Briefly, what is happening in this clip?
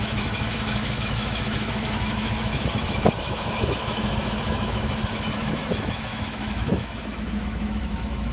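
1976 Pontiac Trans Am's 400 cubic-inch (6.6 L) V8 idling steadily, with a muscle-car sound.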